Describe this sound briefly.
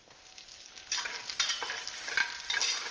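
Sliced onions sizzling in oil in a stainless steel pot over low heat.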